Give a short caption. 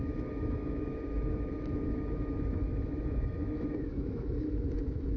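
Bicycle tyres rumbling on fresh asphalt while riding, with wind rushing on the microphone.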